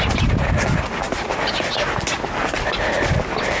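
Footsteps on a concrete sidewalk while walking with a handheld camera, heard as a few soft low thuds, the clearest about half a second in, over outdoor background noise.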